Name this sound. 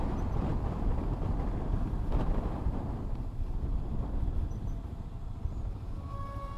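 motorcycle wind noise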